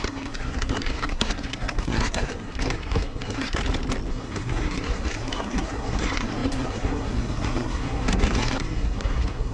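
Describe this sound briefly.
2023 Fezzari Timp Peak electric mountain bike descending a dirt trail at speed. Its tyres crunch over loose dirt and small rocks, and the bike knocks and rattles over bumps, with a constant rumble of wind on the camera microphone.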